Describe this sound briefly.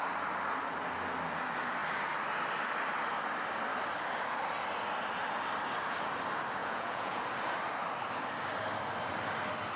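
Calgary C-Train Siemens S200 light rail train running along the track with a steady rumble and wheel noise, road traffic alongside.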